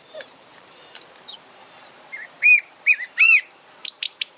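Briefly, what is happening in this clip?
California quail calling.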